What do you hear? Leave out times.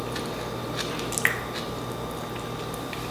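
Close-miked chewing and biting of crunchy fried food.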